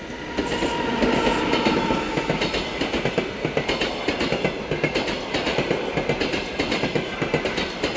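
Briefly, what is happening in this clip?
Locomotive-hauled passenger train passing close at speed.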